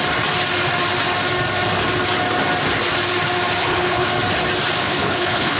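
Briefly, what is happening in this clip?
Sigma Basic Compact bread-bagging machine running, pushing sliced loaves into bags: a steady hiss with repeated clicks and clatter from the mechanism, over a faint hum.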